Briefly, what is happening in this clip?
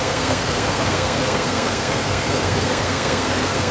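Waterfall: water falling and splashing in a steady, unbroken rush that does not change.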